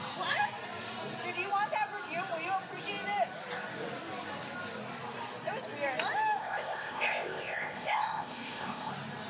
Boone, NC, USA - Boone Saloon
A recording from 'Taco Tuesday' at Boone Saloon.